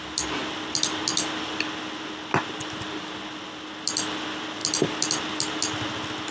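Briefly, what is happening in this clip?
Irregular light clicks and taps of computer input, a pen or mouse working the interface, some in quick clusters.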